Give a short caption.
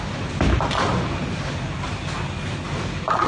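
Bowling alley during play.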